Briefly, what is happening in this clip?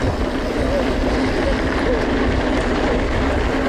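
Mountain bike rolling fast along a dirt track.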